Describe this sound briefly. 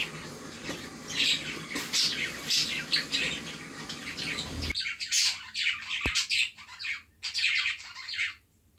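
Bird chirping, a run of short high chirps at irregular spacing.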